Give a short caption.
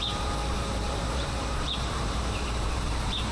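Outdoor ambience.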